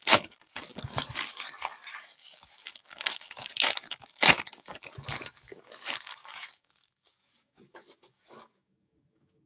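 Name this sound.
card pack wrapper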